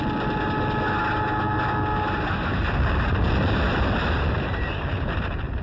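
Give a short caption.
Loud, continuous roar of battle noise on an old combat film soundtrack, engines and blasts blurred into one rumbling wash.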